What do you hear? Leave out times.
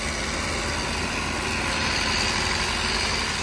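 Sonalika DI 60 diesel tractor engine running steadily while hauling a soil-laden trolley, with a strong low rumble.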